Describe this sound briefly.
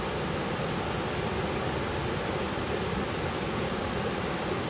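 Small waterfall pouring over a rock ledge into a shallow pool, a steady, even rush of falling and splashing water.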